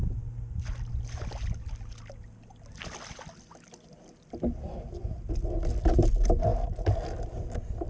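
Kayak paddle splashing in the water in several strokes as the kayak is paddled in reverse. About four and a half seconds in, a louder steady rushing noise with a low rumble takes over.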